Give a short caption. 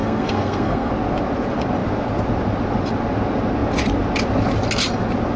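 Steady road and engine noise of a car being driven.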